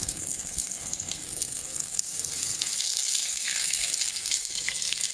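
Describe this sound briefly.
Breaded mac and cheese balls deep-frying in hot coconut oil in a kadai.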